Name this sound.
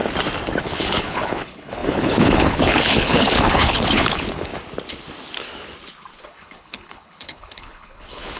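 footsteps in leaves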